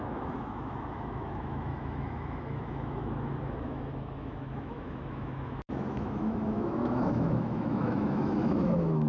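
Street traffic noise, then, after a short break about five and a half seconds in, a car's engine grows louder and passes by. Its pitch falls near the end.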